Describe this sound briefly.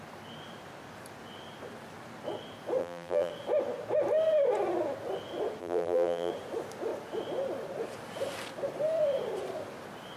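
Barred owls caterwauling.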